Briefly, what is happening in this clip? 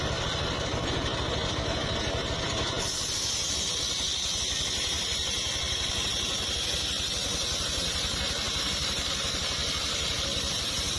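Engine of a homemade circular-saw sawmill running steadily.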